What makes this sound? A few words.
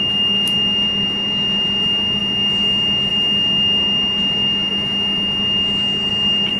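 grill beeper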